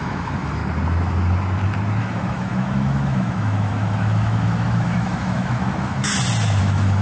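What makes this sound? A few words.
fire engine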